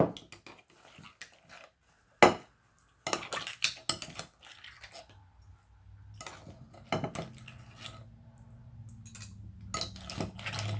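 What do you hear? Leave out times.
Metal spoon clinking and scraping against a ceramic bowl of clams in their shells, with irregular sharp clinks.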